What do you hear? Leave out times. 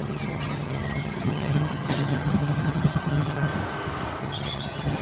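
Small birds singing and chirping, many short high calls scattered throughout, over a low, uneven rumble in the background.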